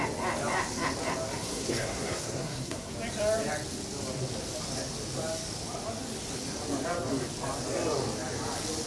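HO-scale slot cars running on a multi-lane track, their small electric motors giving a steady high hiss, with people talking in the background.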